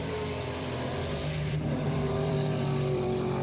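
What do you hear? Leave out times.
Racing jet boat engine running at high revs down the course, loud and steady with a few small rises in pitch.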